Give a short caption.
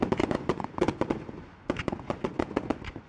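Aerial fireworks display: shells bursting in rapid clusters of sharp bangs and pops, with short lulls between volleys.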